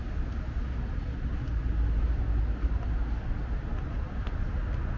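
Steady city street traffic noise: cars driving along a multi-lane avenue, a constant low rumble.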